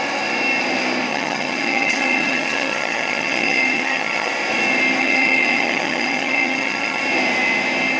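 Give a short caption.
Electric mixer-grinder running steadily with a high whine, its small glass jar grinding a dry mix into powder.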